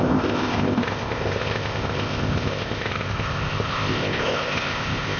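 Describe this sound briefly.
Bell Boeing V-22 Osprey tiltrotor's two proprotors and twin turboshaft engines running loud and steady as it flies in helicopter mode, hovers and descends to land.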